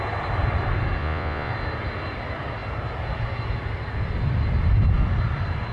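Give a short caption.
The two jet engines of a Boeing 767-300 airliner running as it rolls along the runway after landing, growing steadily louder as the aircraft approaches.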